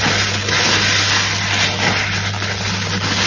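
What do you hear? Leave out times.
A soapy sponge squeezed and kneaded over and over in sudsy water by gloved hands: steady wet squelching and crackling foam, thick with tiny pops.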